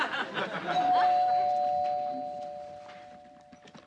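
Two-note ding-dong doorbell chime, a higher note then a lower one, about one seconds in; both ring on and fade away over about three seconds.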